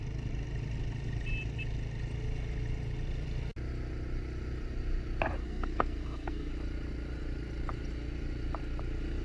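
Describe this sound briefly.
Can-Am DS quad bike's engine running steadily while riding over sand.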